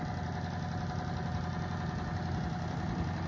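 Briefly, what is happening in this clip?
1981 Ford 9000 grain truck's diesel engine idling steadily.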